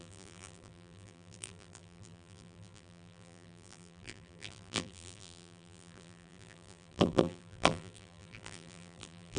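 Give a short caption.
Trading-card boxes and packs being opened and handled: irregular clicks, taps and light crinkling of packaging.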